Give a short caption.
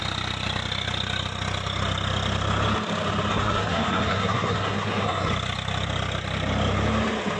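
Swaraj 855 FE tractor's three-cylinder diesel engine running steadily at low speed as the tractor crawls through deep mud.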